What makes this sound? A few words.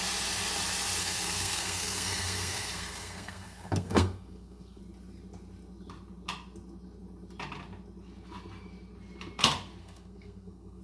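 pouring water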